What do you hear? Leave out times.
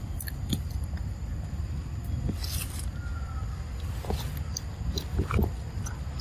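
A long-tailed macaque chewing and biting food, with scattered short crunches and clicks.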